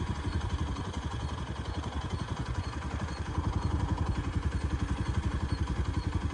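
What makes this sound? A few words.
engine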